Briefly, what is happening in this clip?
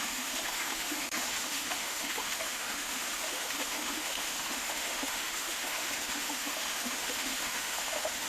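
Steady rush of a small forest stream and waterfall running over rocks.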